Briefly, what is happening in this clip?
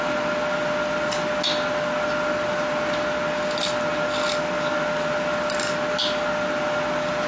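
Carving knife taking short shaving cuts in a wooden block.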